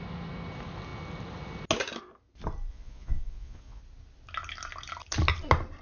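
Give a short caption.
A run of close-miked cooking sounds.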